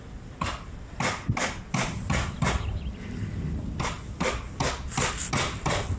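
Footsteps: two runs of about six quick, sharp steps each, roughly three a second, with a pause of about a second around the middle.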